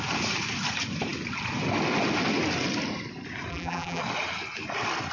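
Open-sea water sloshing and wind rushing, an uneven noisy wash that rises and falls.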